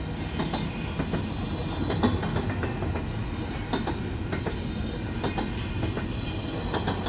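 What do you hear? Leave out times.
Container-laden intermodal train cars rolling past.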